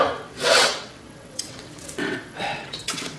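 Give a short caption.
Close-up eating sounds from a Cajun seafood boil: wet smacking and slurping of sauced crab and shellfish, with a few light clicks of shell.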